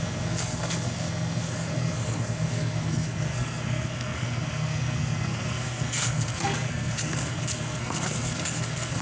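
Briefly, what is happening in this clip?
Tennis rally.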